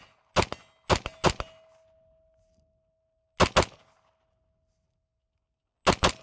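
Shots from an 18-inch 5.56 AR-15-pattern competition rifle (Cobalt Kinetics CK Pro) with a muzzle brake, fired in an uneven string with several close pairs, and a steel target ringing on after the hits. The adjustable gas block has just been turned down a full turn, and the rifle is still cycling.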